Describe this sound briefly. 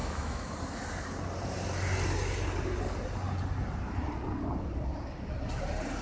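Street traffic: a steady low rumble of road vehicles, with one vehicle passing close and growing louder.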